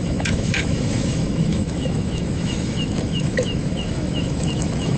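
A faint, rapid series of short, high chirps, each sliding down in pitch, about four a second, from a small calling animal; it starts about one and a half seconds in. A few sharp clicks come before it.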